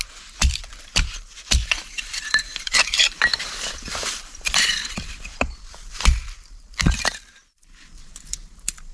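Hatchet chopping firewood on a chopping block: four sharp strikes about half a second apart, then split pieces of wood clattering and knocking together, then two more sharp knocks. Near the end the sound drops to light clicks of a knife working a stick of kindling.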